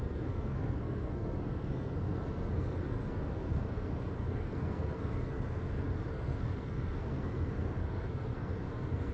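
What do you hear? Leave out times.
A 2022 Jeep Compass Latitude under way, with a steady low rumble of engine and road noise.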